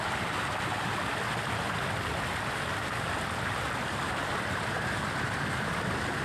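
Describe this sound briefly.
Seawater from a sea surge rushing and swirling along a flooded lane.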